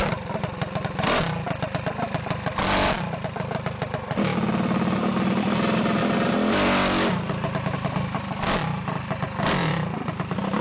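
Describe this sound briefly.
Drag minibike's small engine running close by, with a steady fast putter broken by repeated revs.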